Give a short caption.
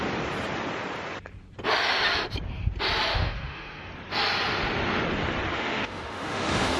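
Surf washing up a sandy beach.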